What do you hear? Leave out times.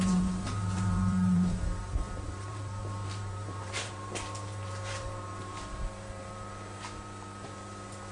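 KONE hydraulic elevator in motion.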